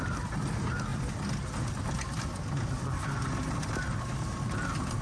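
Vehicle engine running with a steady low rumble, with a few faint short high chirps now and then.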